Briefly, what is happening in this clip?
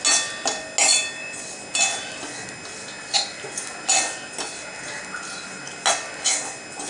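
Metal spoon scraping and clinking against a metal kadai while stirring coconut and seeds as they dry-roast without oil. The clinks are irregular and ring briefly.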